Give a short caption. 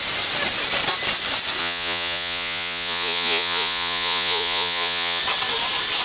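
Handheld angle grinder sanding pallet-wood boards: a steady high hiss of the disc against the wood over the motor's whine.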